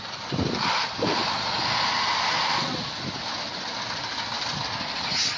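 Heavy six-wheel dump truck's diesel running under strain while it is stuck in deep mud: a steady, rough mechanical noise with a few knocks, and wind on the microphone. It cuts off abruptly near the end.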